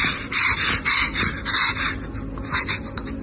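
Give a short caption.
Pug chewing a raw broccoli floret.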